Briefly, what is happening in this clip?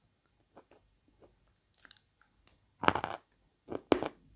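Lumps of natural chalk being bitten and chewed.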